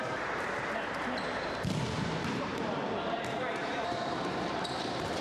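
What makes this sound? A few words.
football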